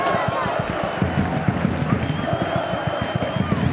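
Football stadium pitch-side sound: a small crowd and distant shouting voices over the quick thuds of players running on the grass, with a faint high whistle held for about a second and a half from about two seconds in.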